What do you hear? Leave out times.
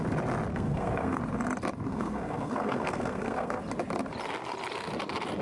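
Continuous rough scrubbing of aluminium alloy suspension control arms with a scouring sponge and sandpaper.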